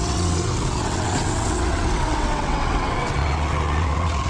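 Swaraj tractor's diesel engine running as the tractor drives across the grass, its pitch dropping in the first second and changing again as the throttle is worked.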